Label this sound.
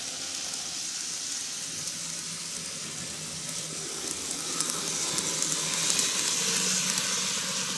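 model train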